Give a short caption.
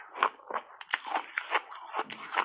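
Close-miked crunching and chewing of matcha-coated refrozen ice chunks: dense, irregular cracking crunches.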